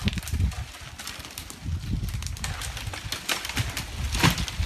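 Footsteps crunching and brushing through dry leaf litter and twigs, with irregular snaps and crackles and a louder crackle about four and a half seconds in; a low uneven rumble runs underneath.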